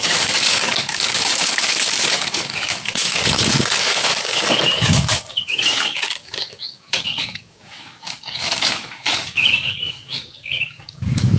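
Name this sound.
rustling brush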